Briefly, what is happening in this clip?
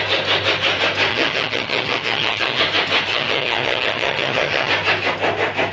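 An engine or motor running steadily, with a fast, even pulsing beat and a low steady hum beneath it.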